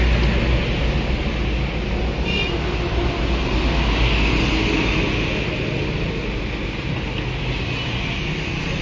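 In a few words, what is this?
deep frying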